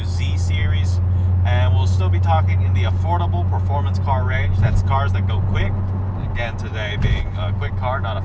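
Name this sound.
car exhaust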